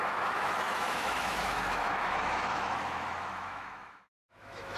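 A Fisker Karma driving away with a steady rushing drive sound, which fades out about four seconds in and cuts to brief silence. A different steady noise starts near the end.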